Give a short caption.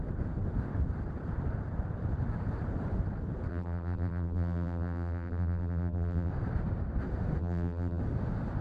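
Wind buffeting the microphone outdoors: a steady rushing noise, heaviest in the low end.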